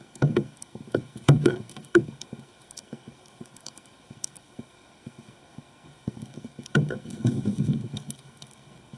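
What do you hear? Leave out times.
A canoe being paddled: water sloshing and lapping against the hull.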